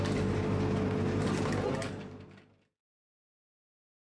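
Steady room hum with a few sharp handling clicks, as of a cable and plastic connector being handled. It fades out about two and a half seconds in and then goes fully silent.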